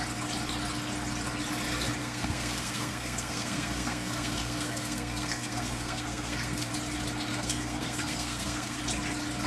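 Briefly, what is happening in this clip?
Aquarium water trickling and bubbling steadily over a low steady hum and a low regular pulse.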